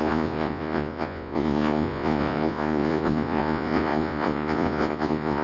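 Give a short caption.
Fireworks display.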